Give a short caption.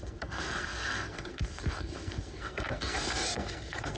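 Pages of a paperback book being turned and pressed flat by hand: paper rustling and rubbing, with several light clicks and taps scattered through.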